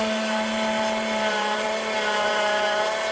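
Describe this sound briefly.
Electric router starting up and cutting a 3/4-inch groove in 3/4-inch-thick 6061 aluminium plate: a loud, steady high whine.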